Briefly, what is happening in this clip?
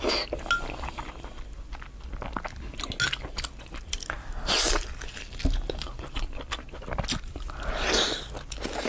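Close-miked mouth sounds of eating braised meat off the bone.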